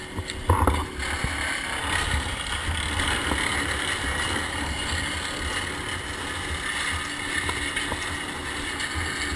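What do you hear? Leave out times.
Wind rumbling and hissing over a climber's head-mounted camera microphone.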